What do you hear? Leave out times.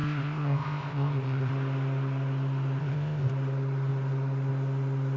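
Battery-powered walk-behind lawn mower running while cutting grass: the electric blade motor gives a steady low hum over a rushing hiss from the spinning blades and grass.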